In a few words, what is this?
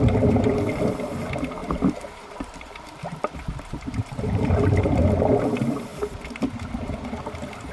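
scuba bubbles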